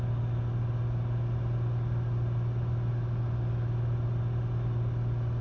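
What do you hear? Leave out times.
Single-engine propeller plane's engine and propeller running steadily in flight, heard from inside the cabin as a loud, constant low hum that does not change.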